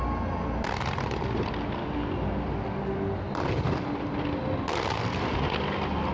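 Aerial fireworks shells bursting in three sharp bangs, about a second in, three and a half seconds in and five seconds in, each followed by crackling.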